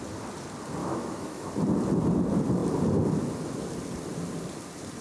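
Thunder rumbling over steady heavy rain. The rumble swells about a second in, is loudest for a second or so, then dies away. It arrives several seconds after the lightning flash.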